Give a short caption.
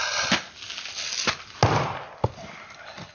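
A blade chopping into a hard log of firewood.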